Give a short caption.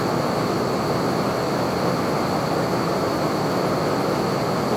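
Steady roar of SOTO SOD-300 gas stove burners running under pans of water.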